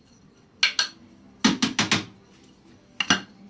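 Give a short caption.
Hard clacks and knocks from a fishing rod being handled.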